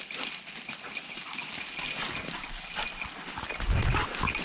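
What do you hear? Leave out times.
Walking through woodland undergrowth: irregular footsteps with dry leaves and twigs crackling and brush rustling.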